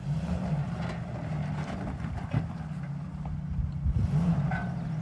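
Turbocharged Toyota 4Runner's 3.4-litre 5VZ-FE V6 running at low throttle while crawling over rocks, with two brief rises in revs, about half a second in and near the end.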